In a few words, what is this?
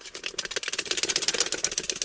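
gas stove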